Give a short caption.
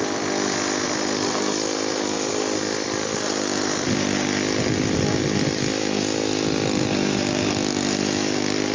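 Walk-behind gas lawn mower engine running steadily while mowing tall grass, heard faintly.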